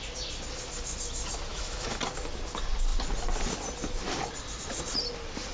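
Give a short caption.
Handling noise from packing backdrop-stand poles into a fabric carry bag.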